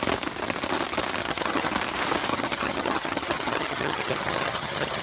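Heavy rain falling steadily, with many separate drops striking close by.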